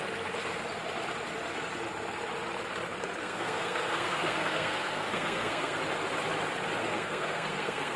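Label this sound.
4x4 engine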